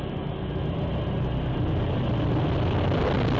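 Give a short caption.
Hastings diesel-electric multiple unit approaching and passing close by.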